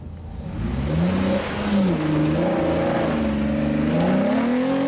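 Jeep Wrangler's engine revving hard under load as it climbs a muddy, rocky bank. The revs swing up and down several times, over a rushing noise of spinning tyres and mud.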